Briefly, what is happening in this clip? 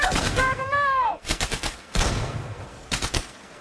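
Machine-gun fire in several long rapid bursts.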